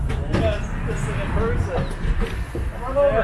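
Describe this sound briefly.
A few sharp knocks and clunks from handling an open hearse's doors and rear compartment, over a steady low wind rumble.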